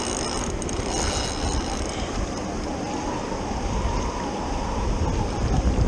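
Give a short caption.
Spinning reel being wound against a hooked fish on a bent rod, its gears turning in spells, over a steady rumble of wind on the microphone and rushing river water.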